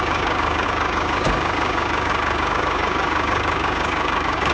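Tractor engine running steadily with an even knocking beat, with a single click about one and a half seconds in.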